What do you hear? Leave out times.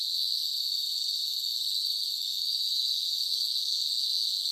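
Cicada singing.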